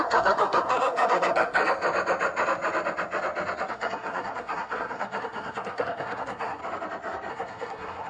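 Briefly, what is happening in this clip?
Sound decoder in a Hornby model of a Bulleid Battle of Britain class steam locomotive playing a Merchant Navy class soundfile through its speaker.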